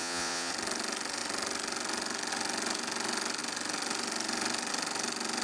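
Film projector running, a steady fast mechanical clatter with a whirr and hiss.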